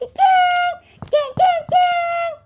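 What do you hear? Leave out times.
A child singing high wordless notes.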